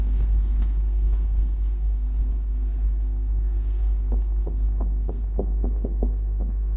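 Writing on a board: a run of light, irregular taps starting about halfway, over a steady low mains hum.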